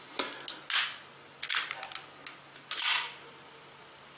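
Microtech-style out-the-front automatic knife firing: two sharp spring-driven snaps about two seconds apart as the blade shoots out and retracts, with lighter clicks from the slider and handling around them. The freshly reassembled mechanism works, with a very strong spring.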